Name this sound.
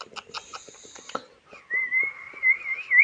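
whistling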